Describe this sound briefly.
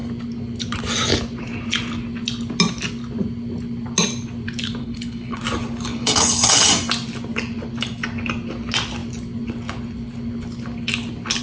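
Someone eating Neoguri ramyeon: metal chopsticks and spoon clinking and scraping against a stainless steel bowl, with several short slurps of noodles and broth and some chewing.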